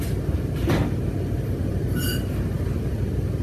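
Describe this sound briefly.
Steady low room hum.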